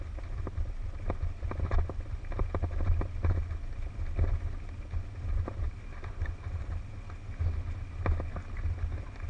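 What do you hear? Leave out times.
Mountain bike descending fast on a rough dirt forest trail: a steady low wind rumble on the helmet camera's microphone, with constant rattling and knocking from the bike jolting over roots and stones.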